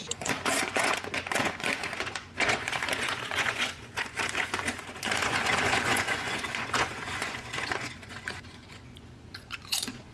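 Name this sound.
lint roller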